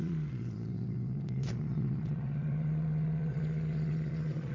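Sea-Doo RXT-X 260 jet ski's supercharged Rotax four-stroke engine idling steadily just after being started, with a sharp click about one and a half seconds in.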